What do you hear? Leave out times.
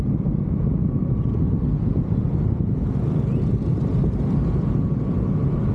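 Steady rumble of wind buffeting the microphone over a scooter's engine running at riding speed, with surrounding traffic.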